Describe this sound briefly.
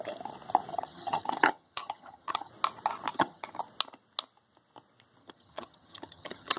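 A dog chewing and gnawing a bone: irregular crunching and sharp clicks of teeth on the chew, with a couple of short pauses.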